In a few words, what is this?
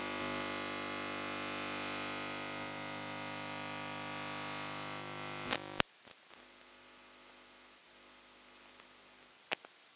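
electrical hum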